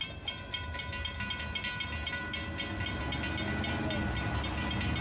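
Railroad grade-crossing warning bell ringing in quick, even strokes while the crossing gates lift after the train has cleared. A low rumble underneath grows louder toward the end.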